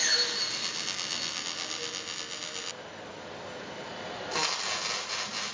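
Robotic MIG/MAG welding arc running the EWM React short-arc process, a steady crackling hiss as the torch lays a seam. The arc stops about two and a half seconds in and strikes again about a second and a half later.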